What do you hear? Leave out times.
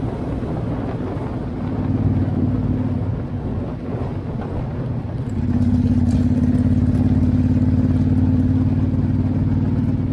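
Ducati XDiavel S's 1262 cc L-twin engine running as the bike rides along.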